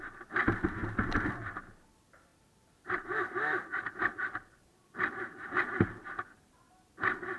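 Radio-controlled toy car's electric drive motor and gears running in four short bursts, about every two seconds, as the car is driven back and forth.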